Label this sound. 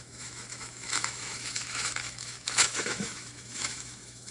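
bubble wrap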